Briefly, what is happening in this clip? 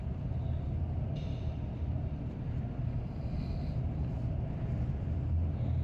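Steady low rumble of a Scania multi-axle coach cruising at highway speed, engine drone and tyre noise heard from inside the passenger cabin.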